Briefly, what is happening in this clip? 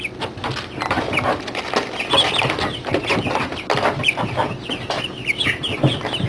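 A brood of 40-day-old chicks peeping and chirping continuously in short, high calls, with scattered sharp taps among them.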